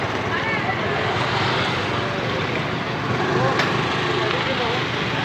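Indistinct voices of people talking in the background over steady outdoor street noise.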